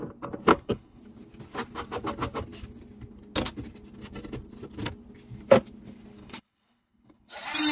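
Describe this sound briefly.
Scattered metal clicks and knocks of a wrench and hand work on a corroded sink basket strainer.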